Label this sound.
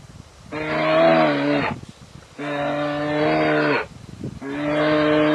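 animal call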